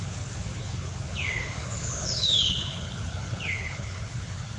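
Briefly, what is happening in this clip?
A bird calling faintly and repeatedly.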